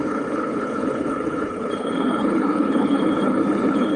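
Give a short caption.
Scratch-built RC rollback tow truck's simulated truck engine running steadily.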